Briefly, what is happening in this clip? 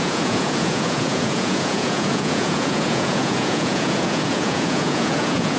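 Ouzoud Falls, a tall waterfall, pouring down into its gorge: a loud, steady rushing of falling water that doesn't let up.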